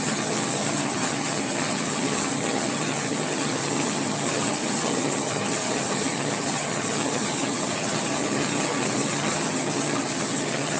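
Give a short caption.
Motor-driven Arenas grinding mill running steadily with a constant hum and grinding noise, milling toasted cacao, soaked rice and cinnamon into chilate paste as it is fed by hand through the hopper.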